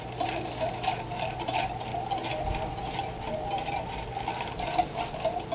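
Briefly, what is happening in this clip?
Wire whisk stirring grated soap into hot water in a glass measuring jug, its wires ticking and scraping against the glass in quick, irregular clicks as the soap flakes dissolve.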